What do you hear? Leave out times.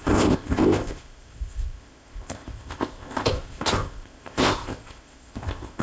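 Small pocket knife blade slitting the packing tape along a cardboard box's seam: a string of short, irregular scratchy rasps and taps against the cardboard.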